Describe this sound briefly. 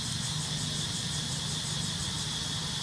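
A chorus of insects making a steady, high-pitched drone, with a faint low rumble underneath.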